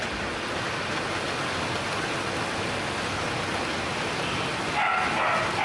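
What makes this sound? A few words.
rain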